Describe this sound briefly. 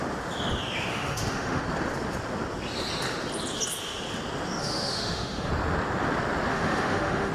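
Onboard sound of a go-kart at racing speed on a polished indoor concrete track: a steady rumble of motor and road noise.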